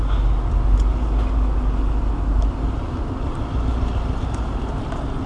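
Low steady rumble of outdoor background noise that eases off about halfway through, with a few faint light clicks.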